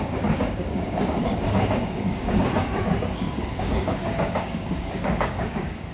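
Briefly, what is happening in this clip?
Freight train of flat wagons rolling past, wheels clacking over the rail joints in a steady run of clicks.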